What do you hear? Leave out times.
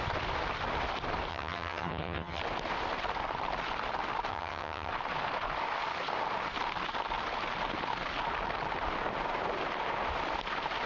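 Steady hiss of a downhill run on firm summer snow, the scrape of edges sliding over the surface.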